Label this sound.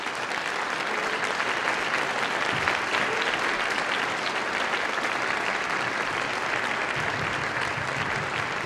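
applause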